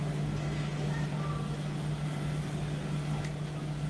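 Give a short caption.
Steady low engine drone from the RC model construction machines' sound units, with faint short beeps repeating at even spacing.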